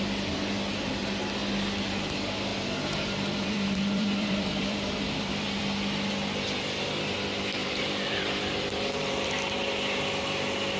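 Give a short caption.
Empty front-loading washing machine spinning its drum.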